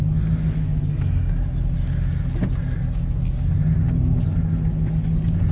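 Low, steady rumble of a 2007 Dodge Durango's engine and tyres heard from inside the cabin as it drives slowly out of a driveway.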